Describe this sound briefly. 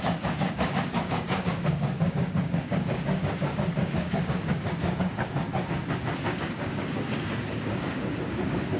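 Steam locomotive hauling a heavy freight train, its exhaust chuffing in a rapid, steady rhythm.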